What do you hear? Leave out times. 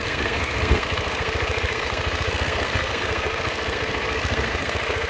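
Motorcycle engine running steadily at low revs, its firing pulses even.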